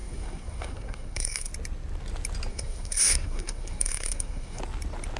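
Spinning reel being cranked to retrieve a lure, its gears whirring in three short spells, about one and a half, three and four seconds in, over a steady low rumble.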